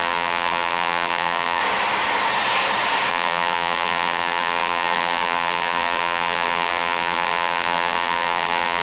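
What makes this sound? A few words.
heat gun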